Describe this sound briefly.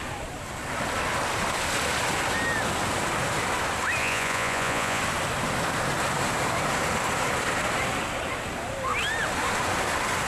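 Sea surf breaking on a shore.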